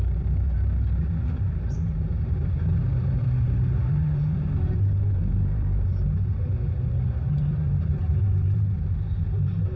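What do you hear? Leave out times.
Jeepney's diesel engine running loud and low, heard from the front seat of the open cab, its pitch rising and falling several times as the vehicle speeds up and slows in town traffic.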